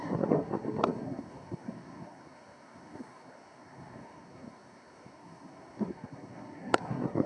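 Wind buffeting the microphone in gusts on an outdoor field, with two sharp cracks, one just over half a second in and one near the end.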